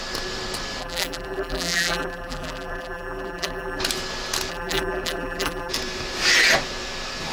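Small scissors snipping away excess applique fabric along a stitched outline in an embroidery hoop: a series of faint, crisp snips, with two louder rustles of fabric being handled, about one and a half seconds in and near the end.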